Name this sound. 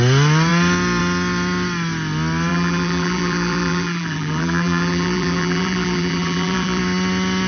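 brush cutter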